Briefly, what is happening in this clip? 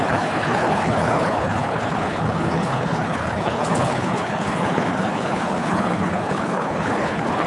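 Street traffic: cars and a pickup truck driving slowly along a city street, a steady rush of engine and tyre noise with a low engine hum that comes and goes.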